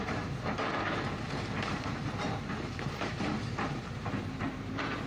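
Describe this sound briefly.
Lonking hydraulic excavator's diesel engine running under load.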